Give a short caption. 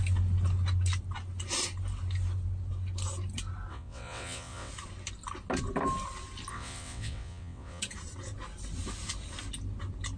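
Two people eating from porcelain bowls with chopsticks: chewing, with scattered light clicks of chopsticks against the bowls.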